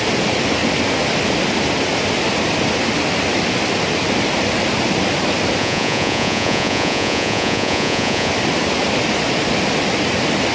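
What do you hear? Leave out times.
Fast-flowing irrigation canal water rushing steadily, a loud, even noise that does not change.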